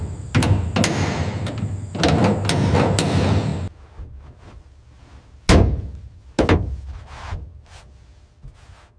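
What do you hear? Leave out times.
Hand work on an old car's body and interior trim.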